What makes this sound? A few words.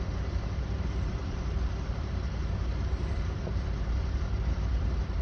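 train horn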